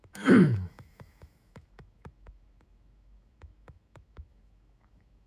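A person's sharp breath in, then a loud, short exhaled vocal sound falling steeply in pitch, about half a second in. Faint scattered clicks follow.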